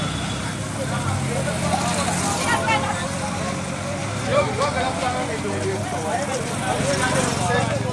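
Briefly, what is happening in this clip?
Motorcycle engines passing along the road.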